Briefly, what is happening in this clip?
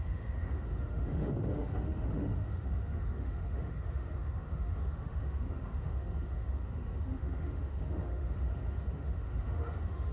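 Running noise inside an unpowered trailer car of a JR West 223 series 2000-subseries electric train: a steady rolling rumble of wheels on rails with a thin, steady high whine.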